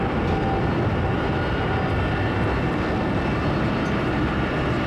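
Boeing 777's twin turbofan engines at takeoff power as the airliner climbs out: a loud, steady jet noise with a faint, steady whine over it.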